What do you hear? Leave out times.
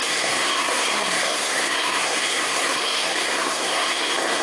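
Electric hand mixer running steadily, its beaters whisking a thick egg-and-flour batter in a bowl.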